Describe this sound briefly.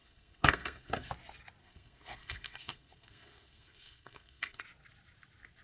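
Small cardboard box being unpacked by hand: the inner tray sliding out and packaging rustling and scraping, with light knocks.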